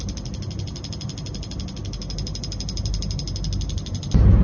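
A 24 V truck diesel fuel injector's solenoid clicking rapidly and evenly as a tester pulses it open and shut. About four seconds in the clicking stops abruptly and a louder low rumble takes over.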